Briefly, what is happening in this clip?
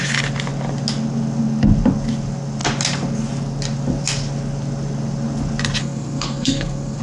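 Plastic protective wrap being peeled and crinkled off an Apple TV 4K unit.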